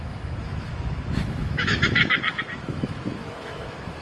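A bird gives a quick chattering call of about ten rapid high notes, about two seconds in, over a steady low outdoor rumble.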